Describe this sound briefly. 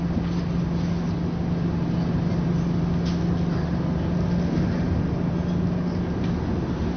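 Steady drone of the Volgabus 4298.G4 city bus's engine and running gear heard inside the passenger cabin, a low hum over road rumble, with a few faint rattles.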